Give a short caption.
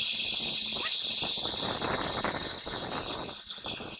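Electric arc welding on a truck's axle housing to close holes in it: a steady crackling sizzle.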